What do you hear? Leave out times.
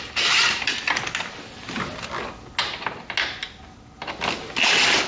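Cordless power driver with an 8 mm socket spinning out fuel rail bolts.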